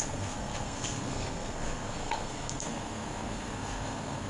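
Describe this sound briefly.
Computer mouse clicking and scrolling: about a dozen short, sharp clicks at irregular spacing over a faint steady low hum.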